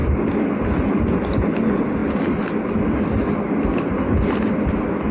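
Plastic 3x3 Rubik's cube being turned layer after layer by hand: faint, irregular clicks and rubbing of the plastic pieces as a solving algorithm is carried out.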